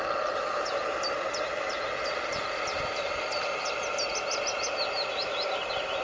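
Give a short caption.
Model steam launch running with a steady pitched hum that fades a little as it moves off.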